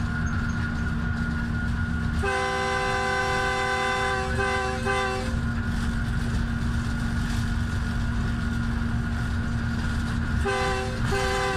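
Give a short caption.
A GEU-40 diesel-electric locomotive running steadily under way, heard loud and close from the leading unit.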